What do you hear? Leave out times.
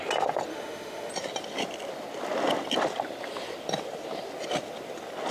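River stones and gravel being shifted by hand, scraping and clinking against each other in irregular bursts, with a few sharper knocks of stone on stone.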